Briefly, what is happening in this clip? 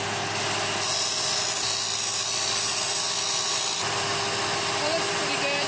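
Benchtop belt-and-disc sander running with a steady motor hum while a tool-steel bar is ground on its sanding disc, throwing sparks; the grinding hiss comes and goes as the steel is pressed on and lifted off.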